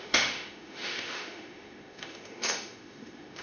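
A few sharp taps and clicks of an egg being cracked against the rim of a bowl, its shell then pulled open.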